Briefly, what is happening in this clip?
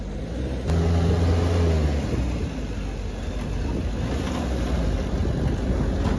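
Vehicle engine and road noise heard from the open bed of a moving pickup truck, with wind buffeting the microphone.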